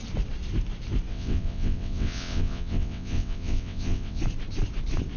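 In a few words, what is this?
hands on body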